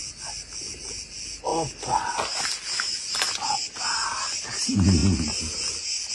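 Cicadas chirring steadily in a high, pulsing drone. Brief low vocal sounds break in a few times, the clearest about five seconds in, while a frightened dog is lifted.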